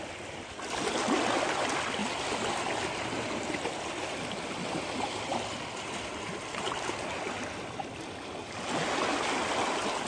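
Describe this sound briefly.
Small lake waves lapping and washing over rocks and pebbles at the shoreline.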